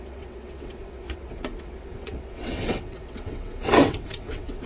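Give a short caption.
Handling noise from a record changer mechanism on its wooden mounting board being lifted out of its case and turned over: scattered clicks and knocks.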